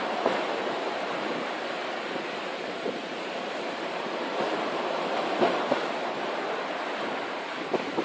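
Steady wash of surf and wind noise on the microphone, with a few faint sharp pops from distant fireworks.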